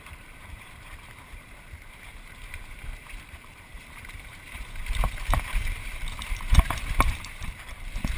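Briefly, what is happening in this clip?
Mountain bike ridden fast down a dirt singletrack: tyres running over the trail.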